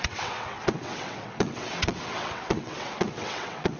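Aerial fireworks bursting in a rapid barrage: about seven sharp bangs in four seconds, with a steady hiss between them.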